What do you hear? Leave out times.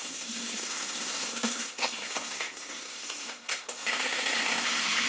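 Sandpaper rubbed by hand back and forth along a steel machete blade, a steady scratchy hiss.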